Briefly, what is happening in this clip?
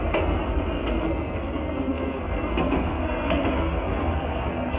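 Freight train of autorack cars rolling past close by: a loud, steady rumble of wheels on rail with occasional clicks at rail joints and a faint high wheel squeal at times.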